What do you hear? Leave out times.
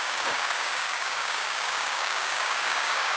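Steady rain falling.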